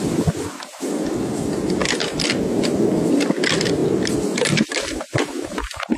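Two white-tailed deer fighting head to head in dry grass: scattered sharp clicks and knocks as their heads clash and they scuffle, over a steady low rustle. The clicks cluster in the middle, and choppier low knocks follow near the end.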